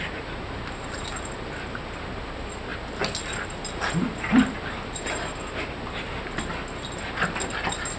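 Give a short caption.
A dachshund and a French bulldog play-wrestling: steady scuffling with a few brief whimpers.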